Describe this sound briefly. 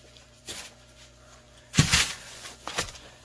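Scattered knocks and rustles of a worm bin being handled and put back in place.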